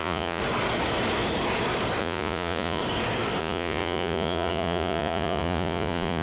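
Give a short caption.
A twelve-car R188 subway train running past through an underground station: steady, loud wheel-on-rail noise with faint high squealing tones.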